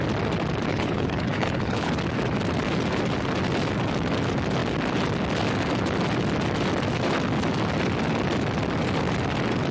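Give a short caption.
Wind buffeting the microphone of a phone carried on a moving motorcycle, mixed with the motorcycle's running engine; a loud, steady rush.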